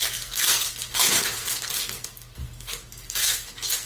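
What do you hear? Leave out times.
Foil trading-card pack wrapper crinkling and crumpling as it is handled and opened in gloved hands: a series of short rustles.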